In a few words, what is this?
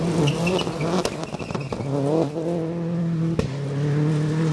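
rally car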